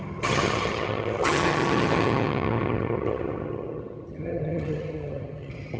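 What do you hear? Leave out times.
Badminton rackets striking a shuttlecock, sharp hits ringing out around a large indoor hall.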